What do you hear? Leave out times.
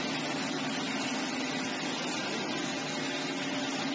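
Stainless-steel vertical colloid mill running steadily, its electric motor and rotor-stator wet-grinding soaked soybeans, with a steady hum.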